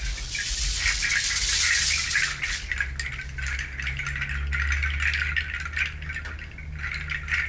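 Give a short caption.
Hand-held bundle rattle of dried pods shaken continuously.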